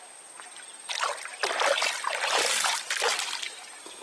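A fish hooked on light tackle thrashing at the water's surface: about four splashes, starting about a second in, the loudest around the middle, ending with a sharp slap a little past three seconds in.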